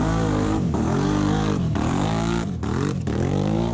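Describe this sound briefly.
ATV engine revving hard under load while it churns through deep mud.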